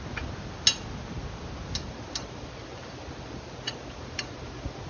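A handful of faint, irregular ticks and light taps as a saddle hunting platform is handled and its adjustment arm worked, the clearest about a second in. No metal-to-metal clank: the adjustment screw's contact is padded with a square of boot insert under Gorilla tape.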